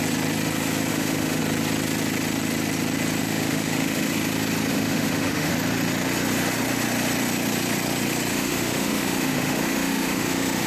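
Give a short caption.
Toro 521 snowblower's 5 hp Tecumseh single-cylinder engine running.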